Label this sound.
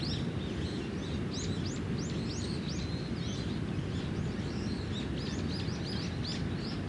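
birds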